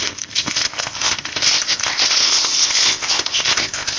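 Sheets of decorative paper being handled and shuffled, an irregular rustling and crinkling that grows a little louder about three seconds in.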